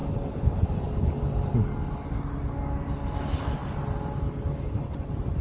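Steady engine hum with a noisy background, holding a few steady low tones, and a swell of hiss about halfway through.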